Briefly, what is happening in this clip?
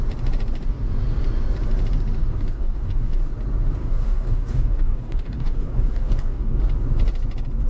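Road noise of a car driving: a steady low rumble with a few brief clicks.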